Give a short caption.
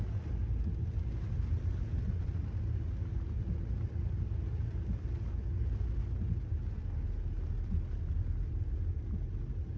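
Steady low rumble of a car driving on a rain-soaked road, heard from inside the cabin, with the hiss of tyres on water and rain on the car.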